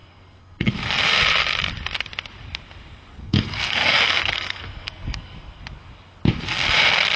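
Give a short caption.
Midnight Peacock firework cake firing its fanned mines in volleys.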